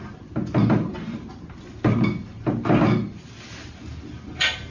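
Grill parts and packaging being handled: a few thuds and scrapes about a second in and again two to three seconds in, then a short, sharp rustle near the end.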